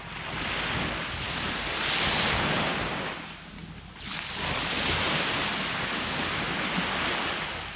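Sea waves breaking and washing up the shore: two swells of surf with a short lull between them about halfway through, and a third wave starting to build near the end.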